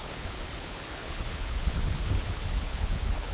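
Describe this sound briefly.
Steady rush of a river waterfall pouring over a low dam onto rocks. Under it a low rumble comes and goes.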